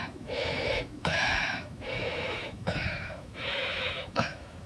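A boy imitating Darth Vader's mechanical respirator breathing through a hand cupped over his mouth: about six breaths alternating in and out, each under a second long.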